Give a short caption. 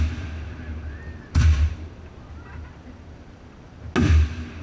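Aerial fireworks bursting.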